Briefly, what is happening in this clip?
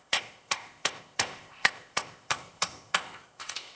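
Hammer blows on the front spindle and brake assembly of a 1957 Chevy 3100 being knocked apart.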